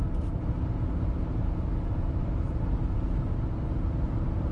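Camper van driving along the road, heard from inside the cab: a steady low engine hum with road rumble.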